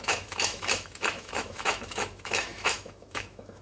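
Tall wooden pepper mill grinding black peppercorns, a rhythmic dry crunch at about three twists a second that stops about three seconds in, with one last crunch just after.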